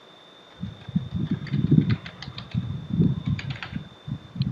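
Typing on a computer keyboard: a quick, uneven run of keystrokes starting about a second in, heard as dull taps.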